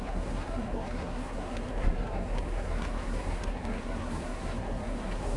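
A heavy engine running steadily with a constant low hum. A single short knock comes about one and a half seconds in.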